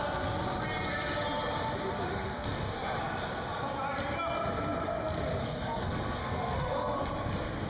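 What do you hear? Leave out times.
Basketball game sounds: indistinct voices of players and onlookers, with a basketball bouncing on the hardwood court.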